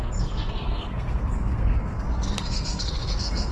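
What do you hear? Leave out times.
Small wild birds chirping and calling, in many short separate calls scattered throughout, over a steady low outdoor rumble.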